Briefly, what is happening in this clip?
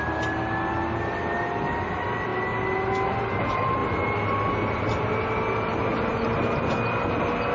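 Seibu New 2000 series electric train running under field-chopper control, its traction motor whine climbing slowly and steadily in pitch as the train gathers speed, over a steady running rumble. A faint high hiss from a recording fault lies over it.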